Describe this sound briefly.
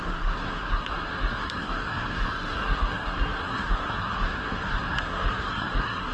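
Steady rush of river water, with wind buffeting the microphone in uneven low gusts.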